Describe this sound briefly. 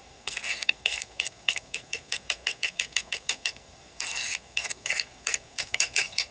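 Plastic spatula scraping and chipping crumbly pressed powder makeup out of its compact, in scattered scratches.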